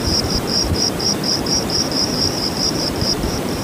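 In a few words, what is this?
chirping call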